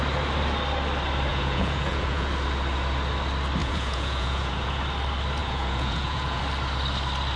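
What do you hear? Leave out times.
Diesel engine of an LKT 81 Turbo forestry skidder running loud and steady under load as it drags oak logs.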